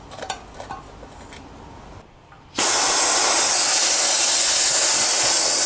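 A few faint small clicks, then about three seconds in a sudden loud, steady hiss of compressed air rushing through the core-removed Presta valve into a tubeless-converted small bike wheel. The tyre still will not seat and inflate.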